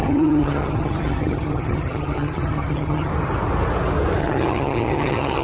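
Steady wind noise buffeting a phone's microphone over a low rumble of city traffic.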